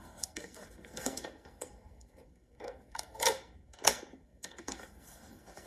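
Scattered plastic clicks and knocks from handling a eufy RoboVac X8 Hybrid robot vacuum as its roller brush and brush guard are fitted back into place, the sharpest click about four seconds in.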